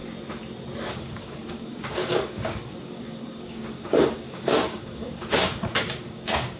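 Large kitchen knife cutting into a whole watermelon: a run of short, sharp crunches and knocks as the blade breaks through the rind, starting about one and a half seconds in, the loudest about three and a half seconds in.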